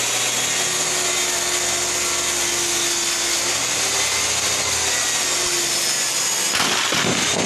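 Circular saw mounted under a homemade table-saw top, running steadily as a board is ripped along the fence. About six seconds in, a sudden loud clatter of wooden knocks as the cut pieces come free and are handled.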